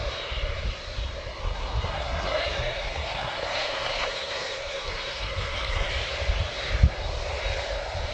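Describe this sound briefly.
Boeing 747-8F freighter's four GEnx turbofan engines running at low taxi power: a steady jet rumble with a thin, steady high whine.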